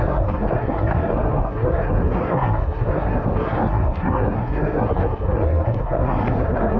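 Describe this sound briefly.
Steady wind buffeting on the microphone over rushing and splashing water as a surfski is paddled hard, the paddle blades splashing with each stroke.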